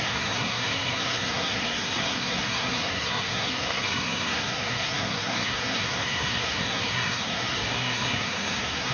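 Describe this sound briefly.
Steady loud rushing roar with a faint hum underneath, unchanging throughout, like large machinery running.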